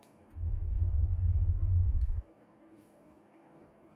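A loud, deep bass rumble lasting about two seconds, starting abruptly about half a second in and cutting off suddenly.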